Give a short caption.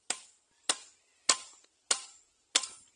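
A machete striking at a barbed-wire fence on a wooden post.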